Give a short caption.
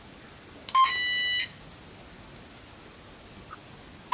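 WLToys 144001 RC buggy's brushed electric motor and 4WD drivetrain spinning the wheels in the air in five throttle bursts.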